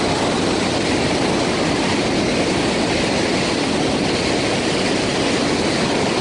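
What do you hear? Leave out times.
High flood release from a dam outlet: water surging out of a conduit into a concrete stilling basin, churning whitewater rushing steadily.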